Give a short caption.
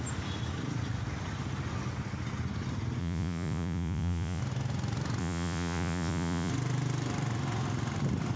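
Motorcycle engine running steadily while riding, heard from the rider's seat, with a low, even drone.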